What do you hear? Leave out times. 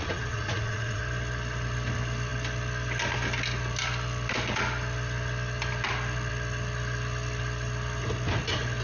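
Bezzera Strega heat-exchanger espresso machine heating up its refilled boiler: a steady low hum, with scattered short clicks and taps.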